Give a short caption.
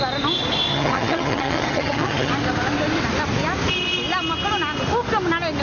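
A woman talking into a bunch of reporters' microphones, with street traffic running behind her voice.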